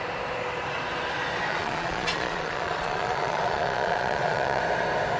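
Compaq ProLiant DL360 G2 rack server running, its cooling fans giving a steady whir and hum. A lower hum joins about one and a half seconds in and the sound grows slightly louder, with one faint click shortly after.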